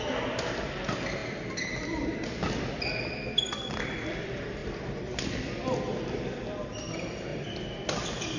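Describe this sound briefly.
Badminton rallies in a large, echoing sports hall: irregular sharp racket strikes on the shuttlecock, squeaking shoes on the court floor, and players' voices across the hall.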